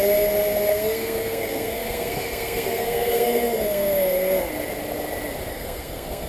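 Twin D2826-6 2200kv brushless motors spinning 6x4 propellers on a small electric RC plane flying overhead, a steady hum whose pitch shifts, drops about four and a half seconds in and fades away.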